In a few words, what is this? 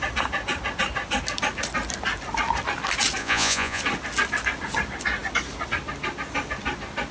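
dog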